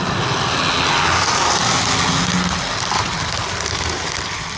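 AHM FP45 model locomotive and its train of cars rolling past close by: a steady rolling rush of motor and wheels that swells about one and a half seconds in and then fades, with a run of quick clicks from the wheels on the track as the cars go by.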